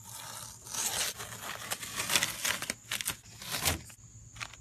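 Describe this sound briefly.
Masking tape being peeled off a car's front lip spoiler and crumpled, a crinkly tearing sound.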